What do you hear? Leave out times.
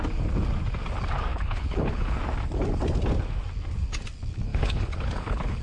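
Mountain bike riding down a dirt singletrack: tyres running over dirt and rocks, with frequent knocks and rattles from the bike and a heavy low rumble of wind on the microphone.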